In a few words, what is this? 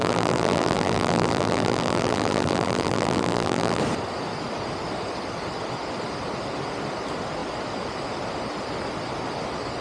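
rushing noise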